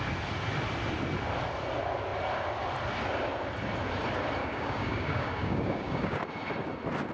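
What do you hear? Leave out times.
Twin jet engines of an easyJet Airbus A319 spooling up to takeoff thrust as the airliner starts its takeoff roll.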